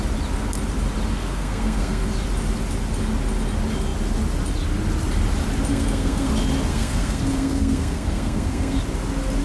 Troon, Camborne, Cornwall, UK - The Wind and the Gate
Windy dry day. A recording of the wind in hedgerows and passing through a gate. DPA4060 microphones, Sound Devices Mixpre-D and Tascam DR100.